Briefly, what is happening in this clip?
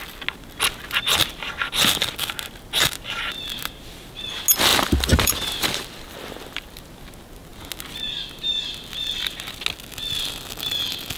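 A knife scraping and striking at a curl of birch bark in quick irregular strokes.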